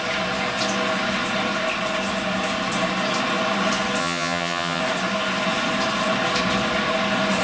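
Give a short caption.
Shower water running steadily, with a faint steady hum over the spray.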